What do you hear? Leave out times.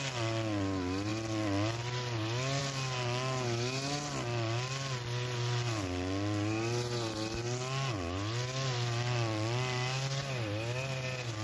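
Oleo-Mac BC 530 T brushcutter's two-stroke engine running at high revs while cutting tall dry grass.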